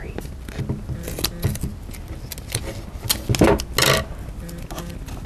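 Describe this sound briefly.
Duct tape being pulled from the roll, torn or cut, and pressed onto a cardboard box. Low rustling handling noise is broken by a handful of sharp, short rips and snips.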